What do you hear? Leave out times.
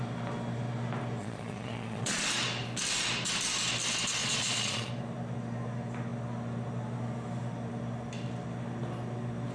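Loaded barbell clanking.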